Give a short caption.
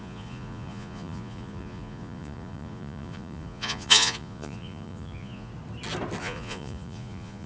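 Hand work on a truck's rear disc brake: scattered light metallic clicks and knocks as the brake caliper is lifted off its bracket and hung from the leaf spring with a zip tie.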